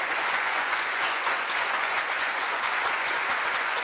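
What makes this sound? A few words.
applause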